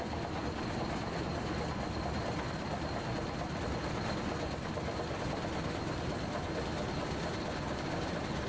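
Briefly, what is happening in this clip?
Steady wind noise rushing over a camera's built-in microphone from a moving car, with the running sound of Union Pacific 844, a 4-8-4 Northern-type steam locomotive, travelling at speed alongside.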